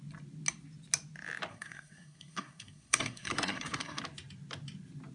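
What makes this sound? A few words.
metal parts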